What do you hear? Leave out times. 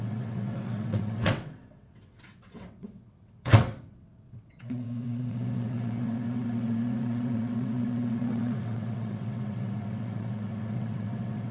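Microwave oven running with a steady electrical hum while cooking a steak.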